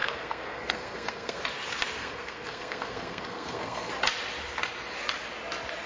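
Ice hockey play in a rink: irregular sharp clacks of sticks and puck on the ice, the loudest about four seconds in, over a steady background of spectators talking.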